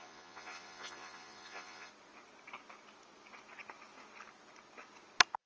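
A person chewing a mouthful of barbecued iguana meat close to the microphone: many small, irregular wet mouth clicks and smacks. About five seconds in there is one sharp click, and then the sound cuts off.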